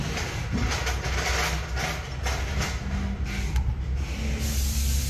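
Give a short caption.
Backing paper being peeled off double-sided 3M adhesive foam pads and the pads rubbed down onto a steel frame tube: a run of short rustles and scrapes.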